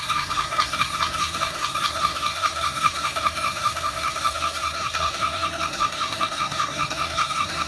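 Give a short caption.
Airless paint sprayer's pump running with a fast, even pulsing whine as it pushes paint to the spray gun.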